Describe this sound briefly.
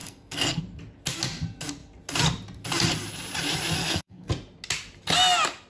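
A drill with a 5.5 mm bit boring through a steel handle tube in short, uneven stop-start runs, with brief squeaks as the bit bites into the metal.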